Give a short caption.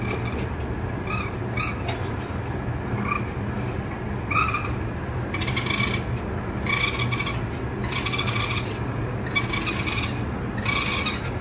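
Raccoon kits crying.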